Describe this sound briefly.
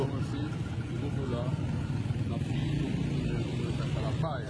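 Street sound: heavy truck and motorcycle engines running steadily, with a hubbub of people's voices over them.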